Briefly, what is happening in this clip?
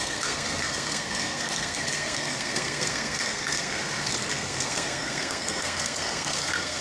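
Model streetcars running on a layout with live overhead trolley wire: a steady high-pitched small-motor whine over a crackling hiss, with frequent irregular clicks from wheels on the track and trolley poles on the wire.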